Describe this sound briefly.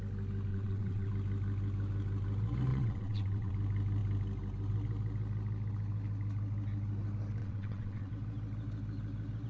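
Dodge Charger's 5.7-litre Hemi V8 running through its active exhaust with the valves held open by a pulled fuse: a steady low rumble that slowly grows louder.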